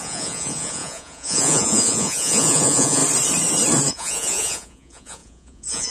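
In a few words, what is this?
RC car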